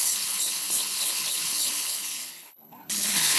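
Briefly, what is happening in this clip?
Handheld angle grinder grinding metal.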